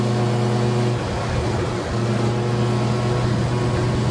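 Quad bike (ATV) engine running at a steady speed while being ridden. Its even note breaks up for about a second shortly after the start, then settles back to steady.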